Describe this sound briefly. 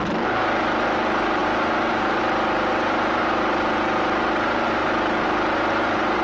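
Briggs & Stratton Intek engine of a Toro Timecutter zero-turn mower running steadily on its first run after the carburetor's float needle and inlet seat were replaced, its speed shifting a couple of times.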